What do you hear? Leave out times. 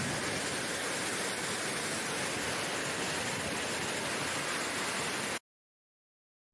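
Heavy rain falling steadily, a dense hiss with low rumbling swells now and then.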